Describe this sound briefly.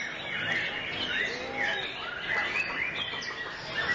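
Many caged white-rumped shamas (murai batu) singing at once, a dense tangle of overlapping whistled phrases and chirps.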